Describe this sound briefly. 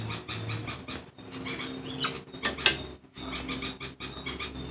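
Birds chirping in the background: a steady stream of quick, repeated short notes, with a few sharp clicks here and there.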